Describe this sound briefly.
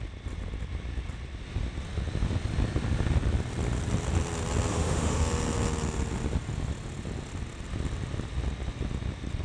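Triumph Tiger 955i's three-cylinder engine running on the move, mixed with heavy wind rumble on the mirror-mounted microphone.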